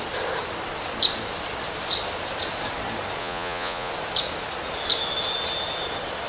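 A bird calling: a few short, high chirps spaced a second or more apart, and one held whistle about four and a half seconds in, over a faint steady hiss of outdoor ambience.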